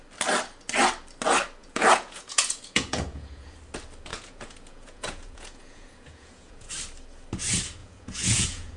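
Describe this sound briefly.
Cardboard boxes being handled, slid and stacked on a table.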